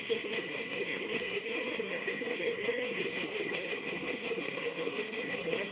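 Little Engines 2-6-0 live steam locomotive running along the track, a steady sound with a fast, even beat.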